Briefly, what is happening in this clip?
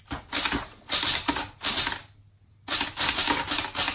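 1947 Hermes Baby portable typewriter.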